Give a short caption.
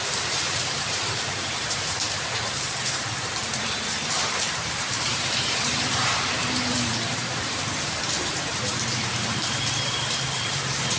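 Heavy rain falling steadily onto a wet street, an even, unbroken hiss.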